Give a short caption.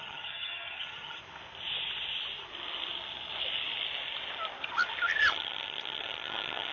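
Outdoor ambience: a steady hiss that swells briefly a few times.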